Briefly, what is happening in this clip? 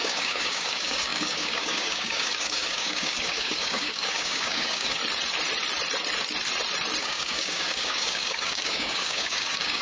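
Heavy rain falling and splashing onto water: a steady, even rushing hiss that does not let up.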